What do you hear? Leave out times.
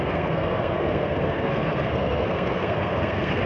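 Lockheed Martin F-35B's F135 jet engine and shaft-driven lift fan running loud and steady as the jet hovers in STOVL mode.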